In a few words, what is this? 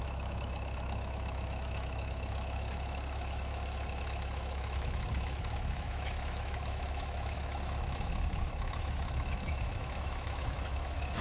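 crawler tractor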